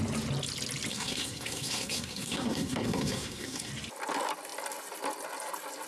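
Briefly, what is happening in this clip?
Tap water running and splashing over live mussels in a stainless mesh strainer as they are rinsed.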